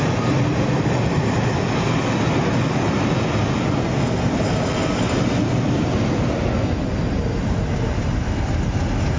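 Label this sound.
train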